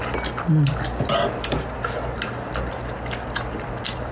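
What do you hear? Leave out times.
Metal chopsticks clicking against bowls and dishes during a meal, a scatter of light sharp taps at uneven intervals.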